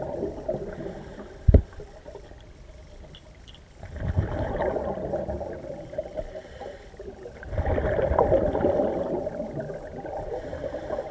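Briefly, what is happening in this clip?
Scuba diver's breathing heard underwater.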